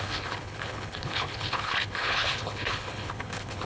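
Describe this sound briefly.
Soft paper rustling and brushing as the pages and tags of a handmade junk journal are turned and handled, in a few short strokes.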